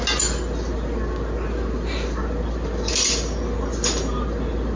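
Metal silverware clinking in a dishwasher's cutlery basket as a toddler pulls pieces out: a few separate sharp clinks, spread a couple of seconds apart.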